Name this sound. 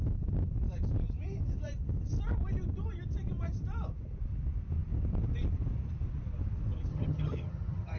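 rumble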